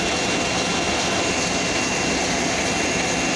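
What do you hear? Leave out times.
ER9-series electric multiple unit (suburban electric train) rolling slowly into a station platform.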